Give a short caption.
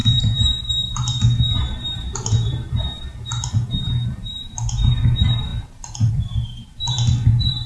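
Computer mouse and keyboard clicking in irregular runs while values are selected, copied and pasted.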